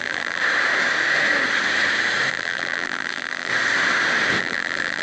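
Jet ski running across choppy water: a low engine drone whose pitch drifts slightly, under a steady rush of wind and water noise.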